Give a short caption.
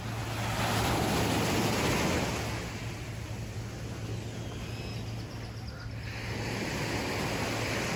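Small waves breaking and washing up on a sandy beach.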